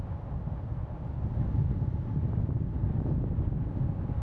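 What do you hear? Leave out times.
Moving vehicle's steady low rumble, with faint whining tones that slowly drift down in pitch.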